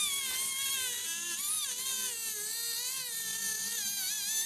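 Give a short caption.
Dremel rotary tool with a cut-off disc cutting into the steel lower steering-head bearing race, to open the race so it loses its grip on the stem.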